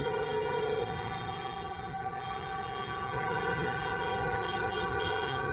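Car horns held down together in one long steady blare, at least two horns at different pitches. The lower horn drops out about a second in and comes back a little past the middle.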